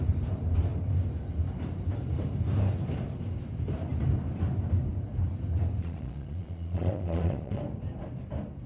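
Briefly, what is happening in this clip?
Container freight train wagons rolling past: a steady low rumble of steel wheels on rail.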